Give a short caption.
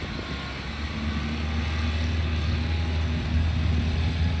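Self-propelled tracked rice-straw baling machine running steadily as it rolls up straw into round bales.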